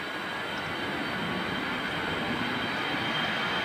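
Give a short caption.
Airbus A320 jet engines at takeoff power as the airliner rolls down the runway and climbs away.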